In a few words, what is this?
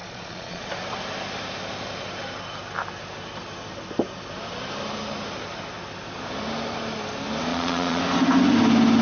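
SUV engine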